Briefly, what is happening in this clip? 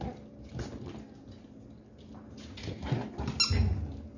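Papillon puppies squealing and yipping in short high-pitched bursts as they play-fight.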